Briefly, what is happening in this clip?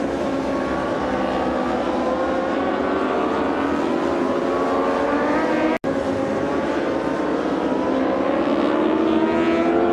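Endurance-racing superbikes running at high revs around the track, several engines at once, their pitch rising and falling as they pass.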